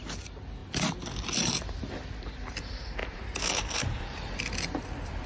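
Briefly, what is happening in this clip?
Snow being scraped and pushed off a car's windscreen.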